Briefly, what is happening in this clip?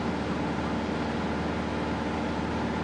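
Light propeller aircraft's piston engine running at steady cruise power, heard from inside the cabin as an unbroken drone with rushing air noise over it.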